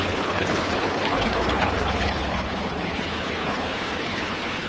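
Steady rushing hiss of falling earth and dust over a low drone of heavy machinery, with a few scattered ticks of grit, slowly fading.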